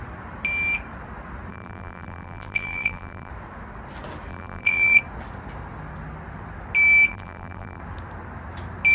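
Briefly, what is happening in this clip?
TOPTES CT-580 handheld carbon monoxide detector sounding its alarm.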